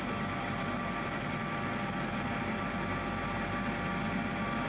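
Jet aircraft engines droning steadily in flight: an even rushing noise with faint steady whining tones through it.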